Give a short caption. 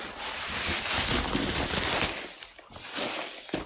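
Chopped, damp forage rustling and crunching as it is scooped up by gloved hands.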